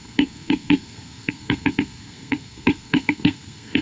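Stylus tip tapping on a tablet's glass screen while handwriting: a dozen or so faint, irregular clicks.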